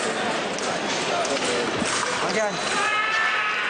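Busy fencing-hall hubbub: a steady wash of voices from around the venue. A shout rises and falls about two and a half seconds in, followed by a held, drawn-out call. A few sharp clicks come through the crowd noise.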